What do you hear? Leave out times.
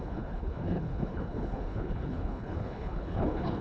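Steady wind rumble and road noise on a handlebar-mounted action camera on a moving bicycle, with a few sharp knocks.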